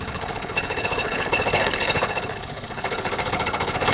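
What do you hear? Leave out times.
Scroll saw running steadily, its blade cutting a curved line through a piece of cedar.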